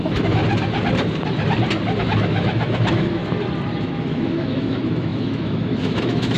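Domestic pigeons cooing in a loft: a steady low murmur of several birds, with a few faint clicks.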